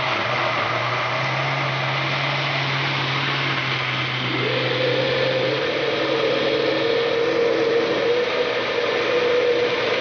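Vintage Walita Delta Eletrônico blender running at speed, chopping carrots with eggs and oil into carrot cake batter: a loud steady motor whir. Its tone shifts about four and a half seconds in and drops slightly near the end.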